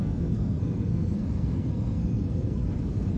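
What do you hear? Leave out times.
Steady low rumble of an Airbus A321 airliner, its engines and airflow heard from inside the passenger cabin.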